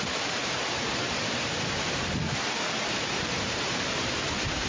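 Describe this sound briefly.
Light rain falling steadily on forest foliage, an even hiss.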